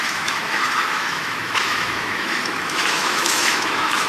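Steady outdoor town ambience: an even hiss with a few faint clicks.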